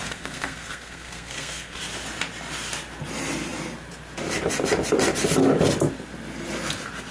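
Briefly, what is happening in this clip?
A cloth rag rubbing and wiping a small metal outboard carburetor body, with soft rustling and a few light knocks as the part is turned in the hands.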